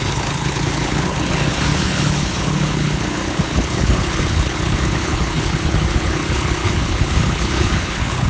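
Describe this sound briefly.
Honda Dream underbone motorcycle's single-cylinder four-stroke engine running under way, heard from the rider's seat over steady wind and road noise.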